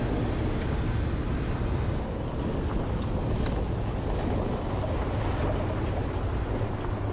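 Jeep Wrangler driving along a dirt road: steady engine and tyre rumble on the gravel, with wind buffeting the microphone.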